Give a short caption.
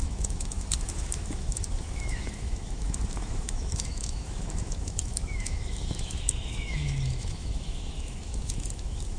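Campfire crackling, with scattered sharp pops and snaps over a low steady rumble.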